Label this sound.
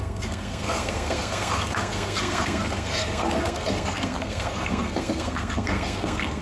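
pouring and stirring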